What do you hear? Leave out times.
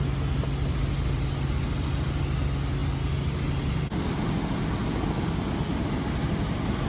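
Helicopter in flight heard from inside the cabin: a loud, steady engine and rotor drone with a low hum.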